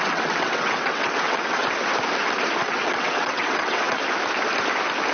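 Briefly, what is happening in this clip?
Crowd applauding steadily: a sustained minute of applause, many hands clapping at an even level throughout.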